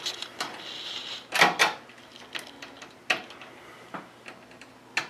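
Small irregular clicks and taps of a screwdriver and a small screw being handled and fitted against the PC case's rear expansion-slot bracket, with a few sharper knocks.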